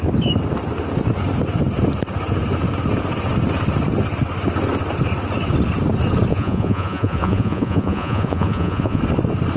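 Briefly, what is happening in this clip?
A vehicle's engine running steadily with wind rushing over the microphone while riding along.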